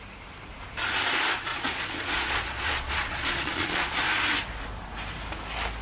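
Gritty scraping and rubbing of coarse pumice concrete mix being handled with rubber-gloved hands. It starts about half a second in and eases off near the end.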